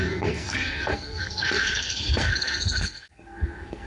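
Soft footsteps on stone stairs, about one step every half second, with faint bird chirping. The sound cuts off suddenly about three seconds in.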